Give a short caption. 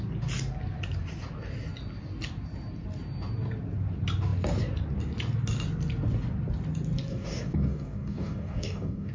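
Close-up chewing and mouth sounds of a person eating rice and chicken curry by hand, with scattered sharp clicks as fingers and food knock against a steel plate.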